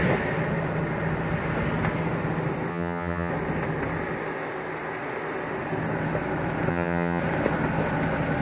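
Jeep Wrangler's engine idling with a steady low hum while the Jeep crawls slowly forward over a rocky dirt trail.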